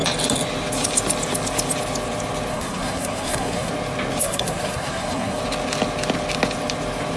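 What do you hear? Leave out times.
A lint-free cloth rubbing and wiping over the glass of an iPhone LCD panel, with scattered light clicks, ticks and a few short scrapes from handling the panel and cloth, over a steady low hum.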